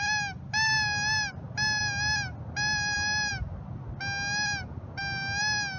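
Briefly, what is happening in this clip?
Mouth-blown predator distress call used as a coyote call.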